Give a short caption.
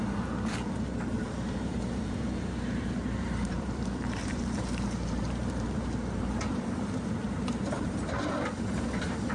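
JCB backhoe loader's diesel engine running steadily under load while the backhoe digs, with scattered clanks and knocks from the bucket striking rocks and stones.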